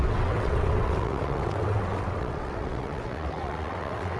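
Low engine rumble of a motor vehicle that fades away over the first two to three seconds, leaving quiet street background.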